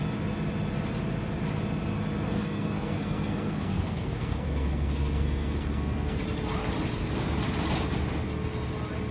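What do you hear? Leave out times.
City transit bus's engine and drivetrain heard from inside the passenger cabin while riding.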